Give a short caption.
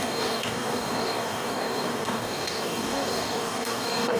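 Honey bees buzzing in a steady hum around their exposed colony in a roof eave, with a few short sharp ticks here and there.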